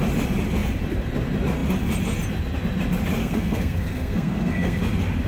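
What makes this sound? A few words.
freight train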